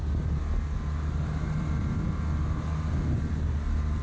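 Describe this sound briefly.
Jet ski engines running steadily at speed: a constant low drone with the rush of water and spray over it.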